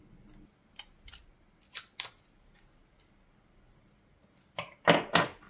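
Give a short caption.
Kitchen prep handling sounds.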